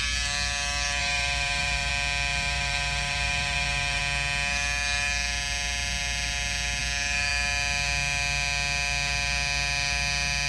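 Wahl Peanut clipper's magnetic motor buzzing steadily while its blade is pressed against machine-embroidered stitches to cut them loose.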